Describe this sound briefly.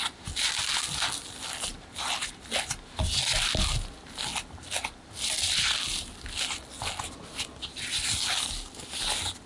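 Mashed potato being mixed in a glass bowl, a run of repeated scraping, squishing strokes.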